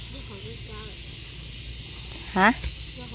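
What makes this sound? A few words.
speech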